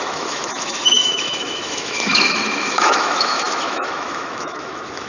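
Footwork drill on an indoor tennis court: sharp knocks, one at the start and two close together about two and a half seconds in, ringing in the hall's echo. Several short high squeaks come between them.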